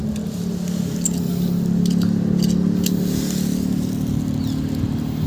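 A small electric motor in a toy car whirring steadily as the car drives slowly over a gritty concrete floor, with a few faint clicks from grit under the wheels.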